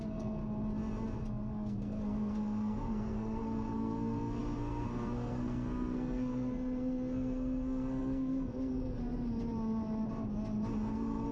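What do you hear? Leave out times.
Rally car engine heard from inside the cabin, pulling under load.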